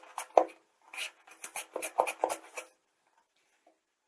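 A raw potato being slid back and forth over the blade of a plastic mandoline-style vegetable slicer, cutting thin chip slices: a quick run of short scraping strokes that stops about three seconds in.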